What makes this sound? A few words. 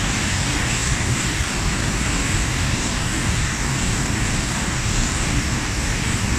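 stream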